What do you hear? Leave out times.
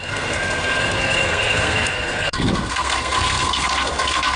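Intermodal freight train's well cars rolling past on the rails.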